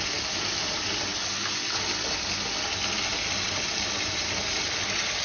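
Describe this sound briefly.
Kitchen tap running a steady stream of water onto a bathing African grey parrot and into a stainless steel sink.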